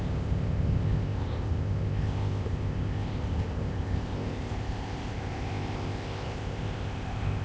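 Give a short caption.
Car engine and road noise heard from inside the cabin while cruising at about 40 mph: a steady low drone.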